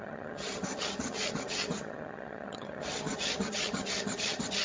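Quick scratchy rubbing strokes, about three a second, in two runs with a short pause between, over a faint steady hum.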